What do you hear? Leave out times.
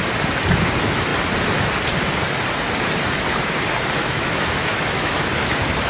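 Heavy rain pouring steadily onto a roof.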